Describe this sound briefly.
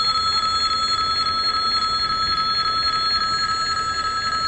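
Level-crossing electric warning bell ringing continuously, its rapid strokes merging into a steady ringing tone.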